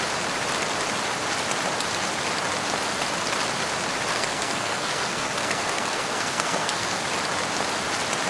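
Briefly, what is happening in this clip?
Steady rain splashing on a wet tiled porch floor, an even hiss of many drops.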